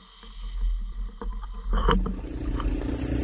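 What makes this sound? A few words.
motorbike engine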